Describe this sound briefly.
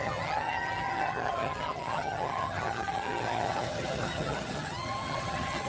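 A crowd of people talking and calling out at once, with a low steady vehicle engine hum underneath.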